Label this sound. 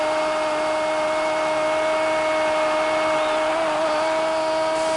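commentator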